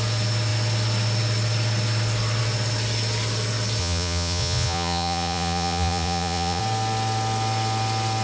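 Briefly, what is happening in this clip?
Syil X7 CNC mill face milling with a 2-inch four-flute face mill at 6,500 RPM under flood coolant: a loud, steady spindle hum with cutting noise and coolant spraying.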